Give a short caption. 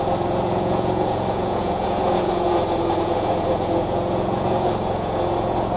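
Small petrol engine of garden power equipment running steadily off to one side, a constant drone with a slight waver in pitch.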